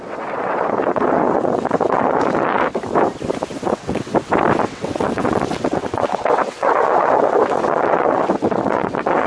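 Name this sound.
wind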